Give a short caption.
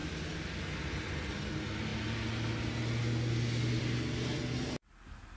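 A vehicle engine's low rumble, with slowly shifting pitch, growing louder.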